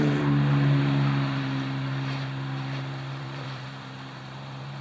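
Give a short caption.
A motor vehicle's engine droning as it passes.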